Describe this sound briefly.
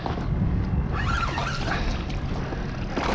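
Water sloshing and splashing around a plastic sit-on-top kayak while a hooked fish is fought, with scattered knocks and a steady low hum that stops and starts several times.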